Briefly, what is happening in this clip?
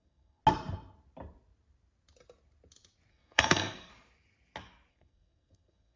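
Top half of a Rotax 787 crankcase being set onto the bottom half and settled: about five separate metal clunks and knocks.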